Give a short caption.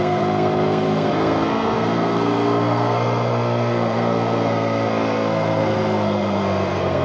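Motorcycle engine running under way, its note falling and climbing again a few times.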